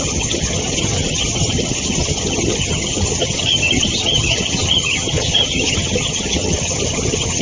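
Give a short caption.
Steady outdoor rural ambience: a constant high-pitched hiss.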